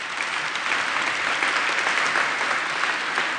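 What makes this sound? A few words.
applause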